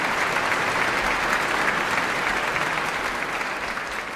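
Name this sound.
river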